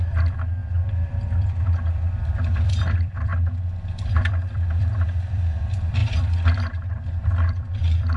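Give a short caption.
Excavator's diesel engine running steadily under load, with a faint hydraulic whine above it. Repeated sharp knocks and clatter come as the timber grab handles the cut branches and logs.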